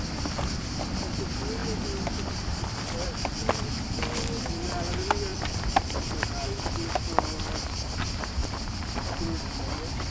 Corfu, Greece - Blind Soundwalk in Vidos Island
Record by: Alex and Eleni